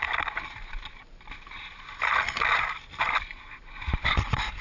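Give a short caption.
Leaves and branches rustling and scraping against the rider and the camera as a mountain bike is pushed through thick brush.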